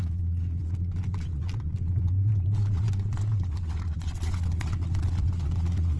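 Car cabin drone from a moving vehicle: a steady low engine and road hum that rises in pitch about two seconds in, drops back, and rises again near the end. Scattered short crackles sound over it.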